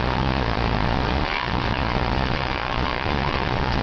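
Stiff paper wrapper of a sterile glove packet being unfolded and pulled open: a sharp crinkle about one and a half seconds in, then a run of softer rustles.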